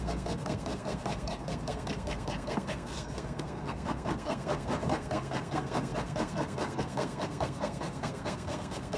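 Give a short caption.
Ballpoint pen shading on paper clipped to a board.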